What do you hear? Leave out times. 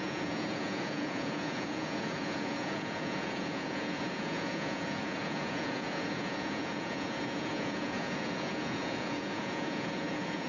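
Military transport aircraft's engines and airstream in the cargo hold with the rear ramp open: a loud, steady drone with a constant hum over rushing air.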